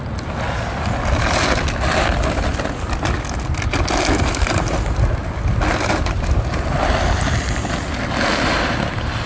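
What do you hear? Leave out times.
Large plastic bag of dry cat food crinkling and rustling again and again as it is handled and tipped to pour kibble onto paper plates, over a low steady rumble.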